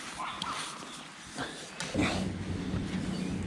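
Handling noise from a fishing landing net being unshipped from its pole and brought in close to the microphone: light clicks and rustles at first, then louder rubbing and rumbling from about halfway.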